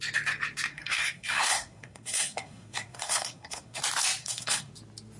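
Metal clicks and scrapes from a High Standard .45 ACP prototype pistol being handled: the magazine going into the grip and the hands working the slide. A quick irregular series of about a dozen sharp clicks that stops about four and a half seconds in.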